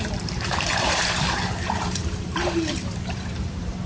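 Pool water splashing and sloshing as people wade and swim, with a louder rush of splashing about a second in.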